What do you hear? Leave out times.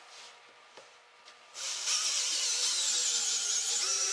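Cordless drill running into a wooden block in bursts.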